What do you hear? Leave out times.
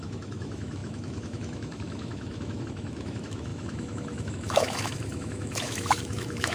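A low engine runs steadily in the background.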